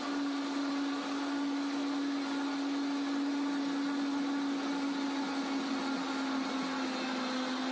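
Vitamix 5300 blender's 2.2 HP motor running at a steady speed with an even whine, blending a thick fruit-and-beet smoothie in its 64-ounce container while the tamper pushes the contents down onto the blades.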